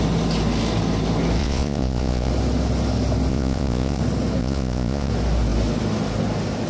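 Motorboat engine running steadily under way, with a deep low rumble that drops away about five and a half seconds in.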